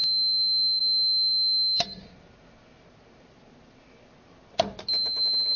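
A multimeter's continuity beeper sounds a steady high-pitched tone across the relay's normally closed contacts. About one and a half seconds in it cuts off with a click, then a click near the end brings it back: the condensate pump's float switch opening and closing, switching the relay and breaking the circuit.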